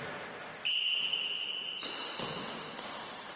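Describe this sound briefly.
Basketball game sounds on an indoor court: sneakers squeaking in short high tones on the hardwood floor, with the ball bouncing, in a reverberant gym.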